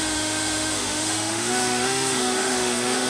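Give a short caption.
A small petrol engine running at high speed.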